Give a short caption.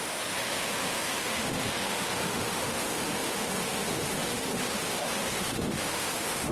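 Heavy thunderstorm rain falling steadily, a dense even hiss.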